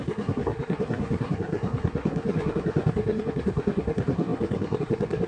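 Small engine of a motorized outrigger boat (bangka) running steadily under way, with a rapid, even chugging beat.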